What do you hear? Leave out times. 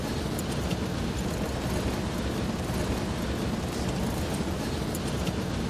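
A vehicle driving across open desert, a steady low engine and road rumble.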